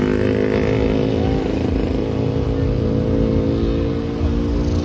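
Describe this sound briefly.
Motorcycles and cars of a convoy driving past with their engines running.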